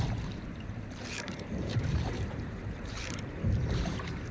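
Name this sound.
canoe paddle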